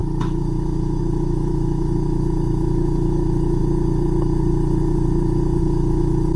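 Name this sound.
suction pump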